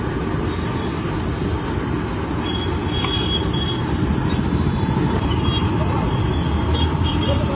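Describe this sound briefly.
Steady low rumble of roadside traffic.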